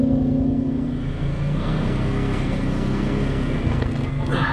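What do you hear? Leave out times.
Can-Am Outlander 700 ATV engine running under way, its pitch rising and falling as the throttle is worked.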